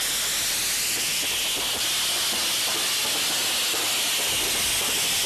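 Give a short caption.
Small steel rocket engine burning with pure bottled oxygen, firing continuously: a loud, steady hissing jet with a high whistling edge.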